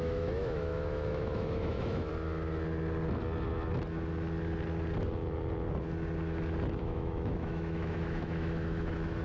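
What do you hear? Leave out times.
Yamaha NMAX v2 155 scooter with a CRP bolt-on pipe running under way.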